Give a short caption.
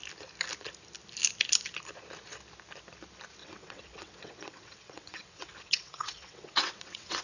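A person chewing and crunching raw shrimp pickled in fish sauce and fresh raw vegetables close to the microphone, with wet mouth clicks and crisp bites scattered throughout.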